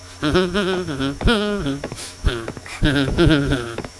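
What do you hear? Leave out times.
A voice singing in long notes with a wavering pitch over a low steady hum.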